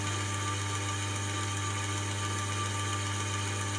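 Inverter-driven electric gearmotor of a mixing machine running steadily after the mixing program starts: a constant low hum with a faint steady whine and hiss above it.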